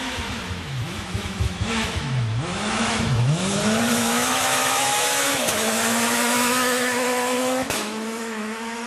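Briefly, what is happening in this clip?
Rally cars at speed on a gravel stage: engines revving hard, the pitch dipping and climbing with each gear change, with a loud hiss of tyres and gravel as the first car passes close.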